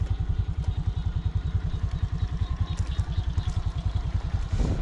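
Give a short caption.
Small motorcycle engine running at raised revs, its pitch rising and falling.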